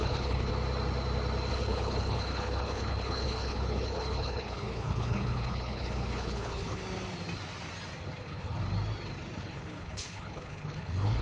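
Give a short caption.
Heavy diesel construction machinery running.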